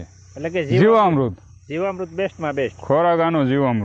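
A man talking in short phrases over a steady, high insect drone.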